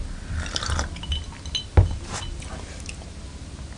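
Ice clinking in a rocks glass as a cocktail is sipped, with a few short high pings, then one sharp knock about two seconds in as the glass is set down on the bar.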